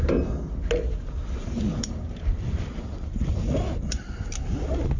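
Ratchet strap being handled: several irregular metal clicks and rattles from the ratchet buckle and hook, with the webbing scraping as it is pulled through, over a steady low rumble.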